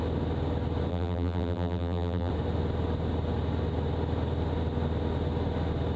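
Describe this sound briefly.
The Robin DR400-180's 180 hp Lycoming four-cylinder engine and propeller running steadily at cruise power, heard inside the cabin: a constant low drone with no change in pitch.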